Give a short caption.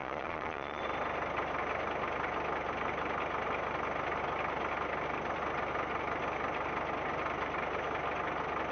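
Remote-control toy road roller running: a steady, unbroken engine-like noise with a faint low hum underneath, keeping the same level throughout.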